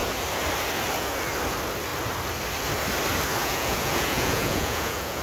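Atlantic Ocean surf washing in over a shallow sandy beach, a steady rush of small breaking waves, with wind buffeting the microphone.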